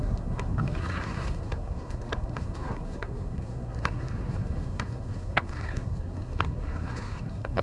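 Low, steady rumble of blizzard wind with irregular sharp knocks and a few short scrapes from pilgrims walking and prostrating on a snowy road.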